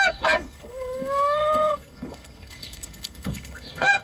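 Domestic geese honking: three short honks in quick succession, a longer drawn-out call rising slightly in pitch about a second in, then two more sharp honks near the end.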